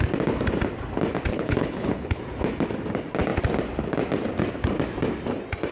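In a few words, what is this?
fireworks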